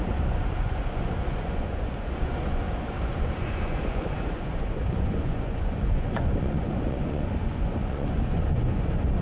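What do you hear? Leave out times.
Jeep Gladiator pickup driving off-road: a steady low rumble of engine and running gear.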